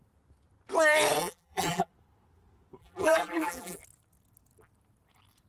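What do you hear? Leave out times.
A man retching and vomiting into a ceramic bowl, with his fingers at his mouth.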